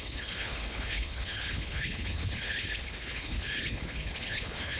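Woodland insects chirping steadily, a short repeated chirp about twice a second over a high, even hiss of insect noise.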